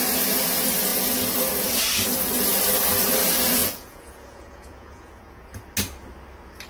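Kitchen pull-out faucet running water in thin spray streams into a stainless sink at weak pressure, then shut off about three and a half seconds in. A sharp click follows a couple of seconds later.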